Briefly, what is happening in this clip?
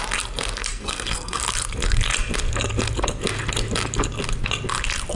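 Close-miked crunching of raw basmati rice grains being chewed, a rapid run of small crisp cracks.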